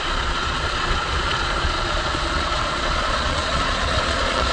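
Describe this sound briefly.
Small waterfall pouring over rock into a pool, heard close at the water's surface.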